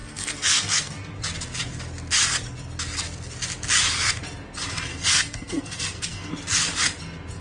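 Sandpaper wrapped round a chopstick, wet with soapy water, rasping in short one-way strokes along the cutting edge of a pet nail clipper, to sharpen the dull blade. The strokes come about every second and a half, some in quick pairs.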